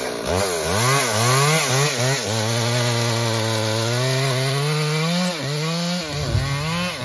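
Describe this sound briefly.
Stihl two-stroke chainsaw cutting into a tree trunk, loud throughout. Its engine pitch keeps dropping as the chain bogs in the wood and rising again as it frees up.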